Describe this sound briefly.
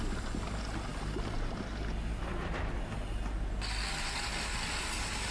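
Concrete pump truck engine running steadily while wet concrete flows from the hose.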